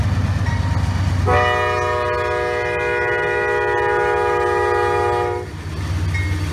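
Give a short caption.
Diesel freight locomotives passing close by with a steady low engine rumble, sounding their multi-tone air horns.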